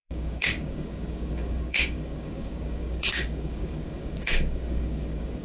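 Four sharp clicks, about a second and a quarter apart, the third one doubled, over a steady low hum that starts abruptly after a moment of dead silence.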